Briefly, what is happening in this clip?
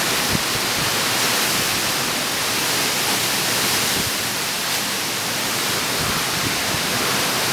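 Hurricane Sandy's heavy rain pouring steadily onto dense trees and foliage, a constant rushing hiss.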